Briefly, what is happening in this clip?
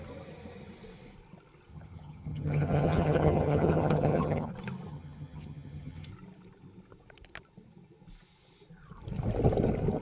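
A scuba diver's exhaled air bubbling out of the regulator, heard underwater.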